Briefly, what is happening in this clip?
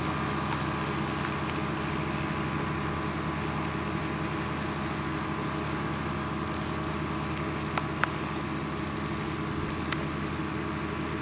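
John Deere tractor's diesel engine running steadily while it spreads slurry through an umbilical drag hose.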